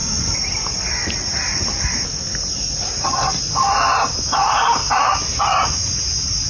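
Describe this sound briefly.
Farmyard chickens.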